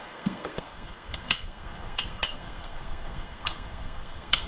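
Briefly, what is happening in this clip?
Hand cable come-along being worked, its ratchet and steel handle giving sharp metallic clicks and clinks.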